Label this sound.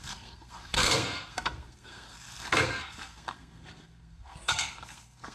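hub puller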